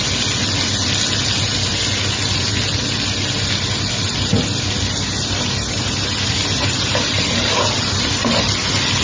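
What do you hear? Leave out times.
Chopped onion, tomato and grated carrot sizzling steadily in oil in a nonstick pot as a wooden spoon stirs them, with occasional sharp taps of the spoon against the pan.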